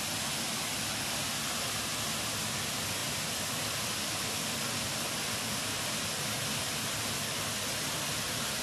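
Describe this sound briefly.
Steady rushing hiss of a tiered waterfall, water cascading down over rock ledges into a pool.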